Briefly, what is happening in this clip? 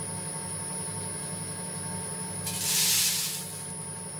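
SPU 40 screw oil press running steadily on sunflower seeds, its 2.2 kW electric motor and gear drive turning the press screw with a steady hum and a high whine. The press is in its first stage, running without the nozzle fitted.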